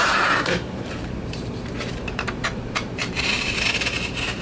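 A knife cutting through a cardboard sheet. A loud scraping cut ends in a sharp click under a second in, then come scattered light clicks and a second, fainter scraping cut near the end.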